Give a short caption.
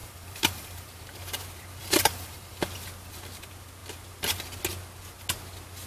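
A stack of glossy football trading cards being thumbed through by hand, one card slid off the pile after another, giving irregular soft clicks of card against card over a steady low hum.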